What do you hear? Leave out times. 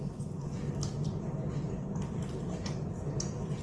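A person chewing sauce-glazed fried chicken with wet, squishy mouth sounds and scattered small clicks, over a steady low background hum.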